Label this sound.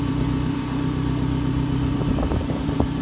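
car engine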